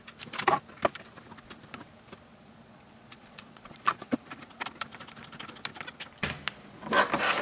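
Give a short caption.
Hard 3D-printed plastic suspension parts being handled and fitted together by hand: scattered clicks and taps.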